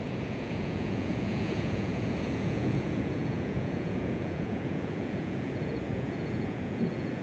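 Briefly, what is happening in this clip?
Steady rush of sea surf on a beach, mixed with wind blowing on the microphone.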